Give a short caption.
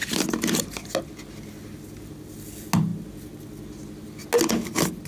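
Plastic slime containers being handled and squeezed as slime is pushed out onto a sequin-covered tray of slime. There are several short clusters of clicks and rustles.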